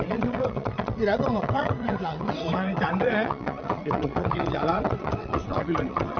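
Cleavers chopping chilies on round wooden chopping blocks: rapid, uneven knocking of more than one blade at once.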